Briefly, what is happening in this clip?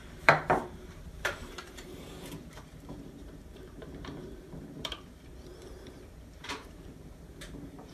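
Scattered clicks, taps and rustles of hands handling clear plastic tubing and fittings inside an espresso machine's open metal frame.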